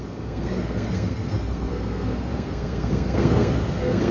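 Kyoto Municipal Subway 20-series train running past close by, its running noise growing louder through the first three seconds.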